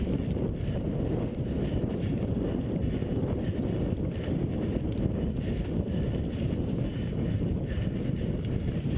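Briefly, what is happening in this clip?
Wind buffeting the microphone of a camera riding on a mountain bike, mixed with the rumble of knobby tyres on a rough dirt trail. Now and then the bike gives a brief knock or rattle over bumps.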